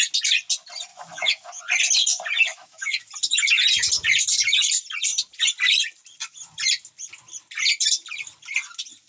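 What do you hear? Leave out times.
Flock of budgerigars chattering and chirping busily in quick, overlapping high-pitched calls, with a few brief low thuds.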